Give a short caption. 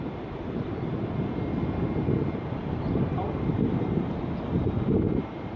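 Distant jet noise of an Airbus A330-303 with General Electric CF6 engines coming in to land.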